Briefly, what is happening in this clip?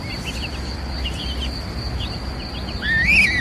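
Goslings peeping.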